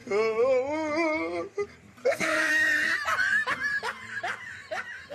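A man laughing loudly: a wavering run of laughter, a brief shrill burst, then a string of short rising laughs that fade out near the end.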